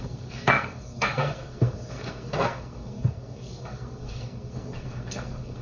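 Kitchen clatter of pots, dishes and utensils: a handful of sharp clinks and knocks in the first three seconds or so, then lighter ticks, over a steady low hum.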